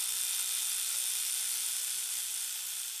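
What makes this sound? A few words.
power ratchet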